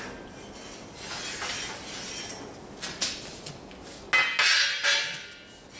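Steel bar stock clinking and clanking against a metal storage rack as a length is pulled out, with a sharp, ringing clank about four seconds in.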